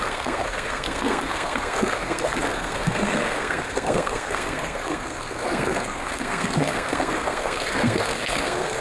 Lake shore, Kariba Lake, Sinazongwe, Zambia - Windy waves leaking at rocks...
when i arrived in Sinazongwe in June, water levels of the lake were still very high... also the soundscapes at the lake were very different from what i had experienced in August 2016...
1 July 2018, 16:34